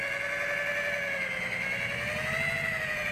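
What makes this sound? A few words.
polisher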